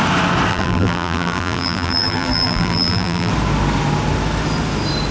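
A vehicle engine running steadily in the background, with a run of four short high chirps about one and a half seconds in and a fainter high tone near the end.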